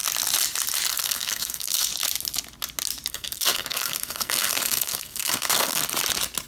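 Shiny foil wrapper of a Topps Finest baseball card pack crinkling in rapid crackles as it is worked open by hand, with a brief lull about a third of the way in.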